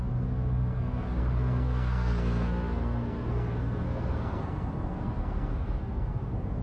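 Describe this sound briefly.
Road traffic on a busy city street: engines running low and steady.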